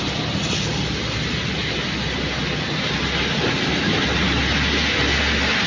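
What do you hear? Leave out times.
Moving vehicle heard from inside on a rain-soaked road: a steady low engine hum under a constant hiss of tyres on wet pavement.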